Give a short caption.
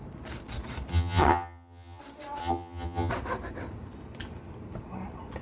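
A large knife cutting through crispy roasted pork belly crackling on a cutting board.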